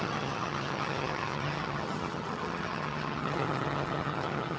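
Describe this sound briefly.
Fendt Favorit tractor's diesel engine running steadily as it drives by.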